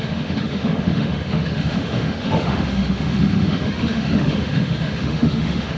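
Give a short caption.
JCB crawler excavator's diesel engine running steadily under load while it digs sand and swings to dump it into a dump truck.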